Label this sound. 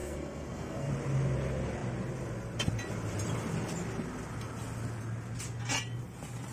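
metal parts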